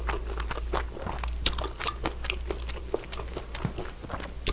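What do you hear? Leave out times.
Close-miked eating of pad thai (stir-fried rice noodles with shrimp): chewing and biting with a steady run of wet mouth clicks and crunches.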